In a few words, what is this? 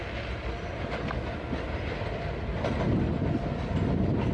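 freight train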